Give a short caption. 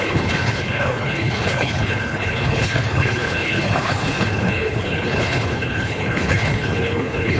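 Double-stack container train's well cars rolling steadily past close by: a low rumble and irregular rattling of wheels and cars on the rails, with a thin, steady high whine running through it.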